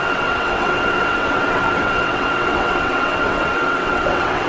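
JR Shikoku Series 8000 electric limited express, with Toshiba GTO-VVVF traction control, running at a steady speed. The noise of running carries a steady high whine that holds one pitch throughout.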